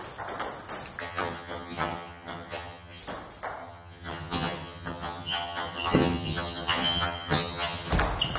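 Table tennis rally: the ball clicking off bats and table in quick, irregular succession, echoing in a large hall. A few short high squeaks and a dull thump come in the second half.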